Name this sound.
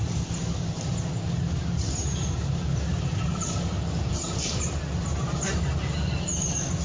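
bird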